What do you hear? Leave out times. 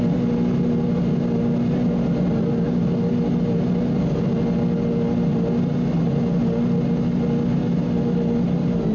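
Pagani Zonda Revolucion's V12 idling steadily at a standstill.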